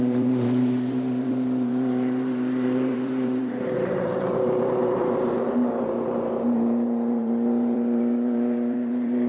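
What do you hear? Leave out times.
Maserati Tipo 61 'Birdcage' four-cylinder racing engine running loud at fairly steady revs.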